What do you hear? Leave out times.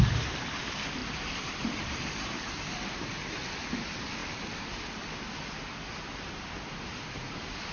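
Steady rush of a shallow river current, with splashing as people wade and haul flat-bottomed wooden boats upstream against it. Wind buffets the microphone in low gusts.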